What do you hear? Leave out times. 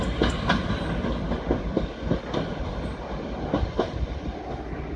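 EN57 electric multiple unit running by on the line.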